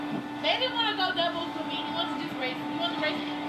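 Muffled voices of people talking in a played-back vlog, over a steady droning machine hum.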